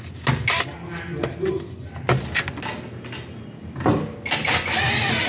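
Scattered sharp metal clicks and knocks of tools and parts. About four and a half seconds in, a cordless impact wrench starts running on a wheel's lug nuts and keeps going.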